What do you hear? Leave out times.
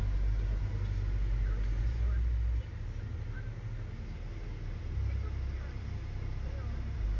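Inside a moving car: strong, uneven low engine and road rumble fills the cabin, with faint, indistinct talk from the car radio underneath.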